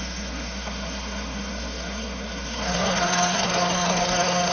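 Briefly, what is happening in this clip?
Laser engraving machine running.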